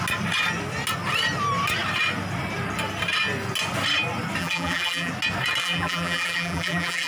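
A metal blade scraping and tapping on a flat metal griddle, making repeated sharp clinks, over the chatter of a busy market crowd.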